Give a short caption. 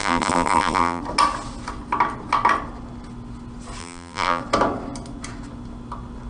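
Steel wrenches clicking and clinking against the brass service valves of an air-conditioning condensing unit as the valve stems are turned open to let refrigerant into the evacuated line set.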